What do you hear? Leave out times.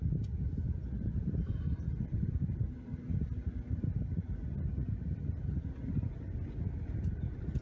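Cabin sound of a Toyota Prado crawling along a rough dirt track in low-range first gear: a steady low rumble of engine and tyres, with scattered clicks and knocks, and a few brief lulls.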